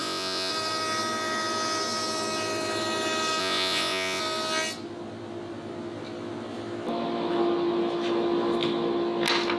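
JET thicknesser running, planing a thin board, a steady motor whine under the hiss of the cut. The cutting hiss stops abruptly about halfway through, leaving a quieter steady running sound. A sharp knock comes near the end.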